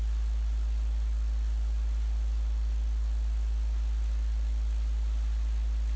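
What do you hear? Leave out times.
Truck's car-audio subwoofers playing a steady, very loud 54 Hz test tone (a "burp") at about 142 to 143 dB, driven by roughly 105 watts of amplifier power.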